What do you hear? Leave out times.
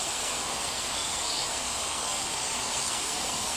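Steady background hiss.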